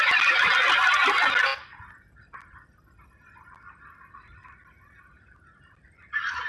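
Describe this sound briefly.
Harsh, noisy sound coming through a participant's open microphone over the video call.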